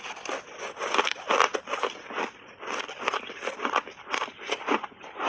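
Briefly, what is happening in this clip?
Refrozen shaved ice being bitten and chewed, close to a clip-on microphone.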